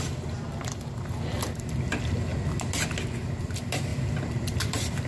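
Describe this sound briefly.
Metal potato masher pressing soft cooked vegetables in a stainless steel pot, with irregular clicks and knocks of metal against the pot, over a low steady hum.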